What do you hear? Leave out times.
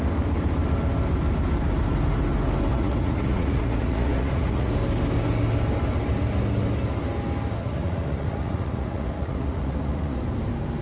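Trenitalia D445 diesel-electric locomotive's engine running as it draws an Intercity train slowly in along the platform.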